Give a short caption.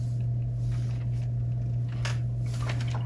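A steady low hum with faint, scattered scrapes and taps from small brushes being worked over painted rocks.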